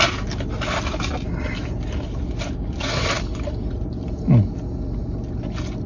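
Close-up eating sounds: chewing fried fish and rice, with a plastic fork scraping in a cardboard takeout box, over the steady hum of the car's air conditioning. About two-thirds of the way through comes one short, loud hum from the eater that falls in pitch.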